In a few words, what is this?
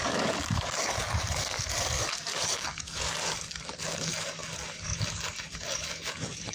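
plastic bag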